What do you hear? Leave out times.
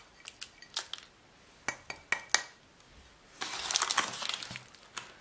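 Thick banana bread batter scraped from a bowl into a parchment-lined loaf tin with a spatula: scattered clicks and knocks of the spatula against the bowl and tin, with crinkling of the baking parchment.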